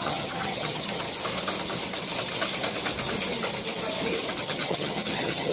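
Wire whisk beating eggs in a stainless steel bowl: rapid, irregular clicking and scraping of the wire tines against the metal, over a steady high hiss.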